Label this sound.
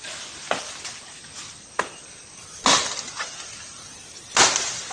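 chopping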